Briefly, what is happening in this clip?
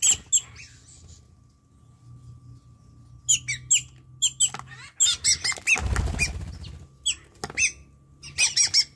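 Wattled starlings calling in a flock.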